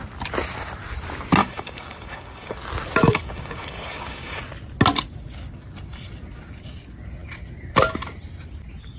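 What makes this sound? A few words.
firewood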